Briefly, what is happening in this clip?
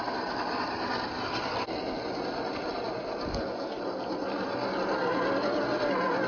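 The 540 45T brushed electric motor and gear drivetrain of a 1/10-scale Axial SCX10 II RC crawler whining as it drives, the pitch wavering up and down with the throttle and the sound growing louder over time.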